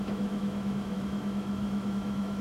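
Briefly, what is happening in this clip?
Steady mechanical hum with a faint higher whine from a birthing simulator's compressed-air delivery system as it pushes the model baby out.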